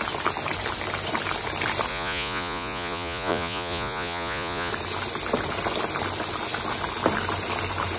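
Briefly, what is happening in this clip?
Beef rendang curry simmering in a wok, bubbling with many small pops over a steady hiss.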